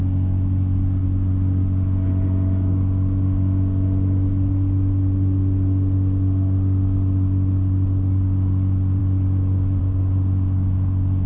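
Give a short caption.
Hyundai Veloster Turbo's turbocharged 1.6-litre four-cylinder with a catless downpipe, running at a steady engine speed while cruising, heard from inside the car with the windows down.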